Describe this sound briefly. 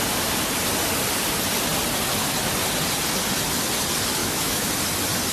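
Rhine Falls' whitewater rushing: a steady, even rush of falling, churning water.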